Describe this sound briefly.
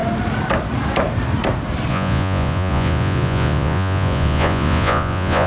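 Meat cleaver chopping charcoal-roasted duck on a chopping block.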